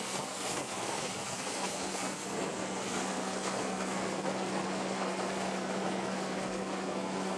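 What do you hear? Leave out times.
Motorboat under way at steady speed: a steady engine hum under a loud rush of wind and water over the bow, with wind buffeting the microphone.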